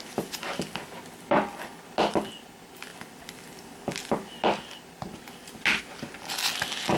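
Silicone spatula stirring and pressing thick cream cheese frosting against the side of a bowl: faint, irregular squelches, scrapes and soft taps, about one every half second to second.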